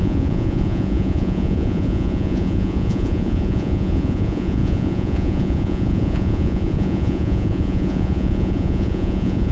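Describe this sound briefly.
Steady low rumble inside the cabin of a Boeing 777-300ER airliner on final approach, with a constant hum under it.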